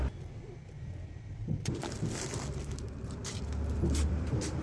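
Plastic shopping bag crinkling and rustling against the phone as it is carried, with irregular clicks and knocks of handling noise starting about two seconds in.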